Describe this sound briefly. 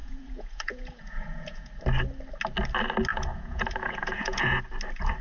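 Muffled underwater sound while swimming: water rushing and sloshing, with scattered sharp clicks and knocks.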